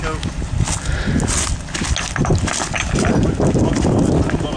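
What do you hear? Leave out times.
A stuck car's engine revving hard while its wheels spin in loose sand and gravel.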